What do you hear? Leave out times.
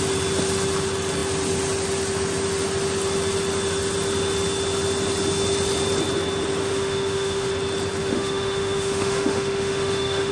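Upright bagless vacuum cleaner running with a steady motor whine while its hose tool sucks up crushed cornflakes, with a few sharp ticks as pieces go up the hose.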